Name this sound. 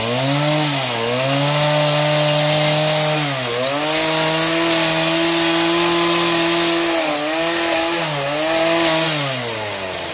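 chainsaw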